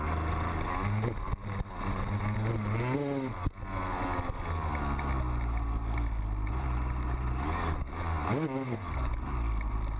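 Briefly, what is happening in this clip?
2002 Honda CR250R's single-cylinder two-stroke engine under riding load, revving up and dropping back again and again as the dirt bike is ridden down a dirt trail.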